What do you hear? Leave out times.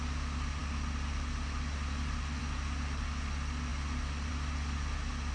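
Steady engine drone of an aircraft in cruise, heard from inside the cabin, with a deep low rumble and a few steady higher tones that do not change.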